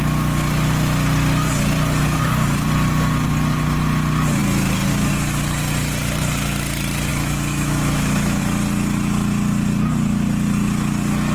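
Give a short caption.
Small engine of a new MIVA VA13 mini excavator running steadily while the boom, arm and bucket are worked.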